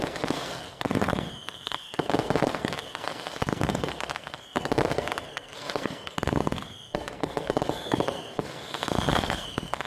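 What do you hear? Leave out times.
Fireworks going off in quick succession: repeated bangs and crackling, with short falling whistles.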